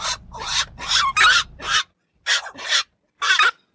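Black-crowned night herons calling: a quick run of short, harsh squawks, about two a second, with a brief pause a little after one and a half seconds in.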